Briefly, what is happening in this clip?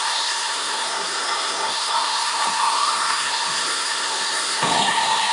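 Belt sander running with a steady whine as a pine block is pressed against the belt.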